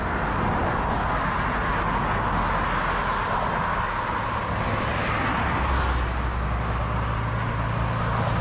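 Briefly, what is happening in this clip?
Highway traffic passing along a two-lane road, vehicles swelling up and fading one after another.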